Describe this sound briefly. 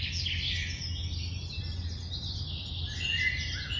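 Songbirds singing in an early-morning forest chorus.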